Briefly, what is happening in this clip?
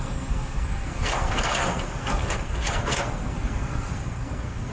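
Wind buffeting the microphone in a steady low rumble.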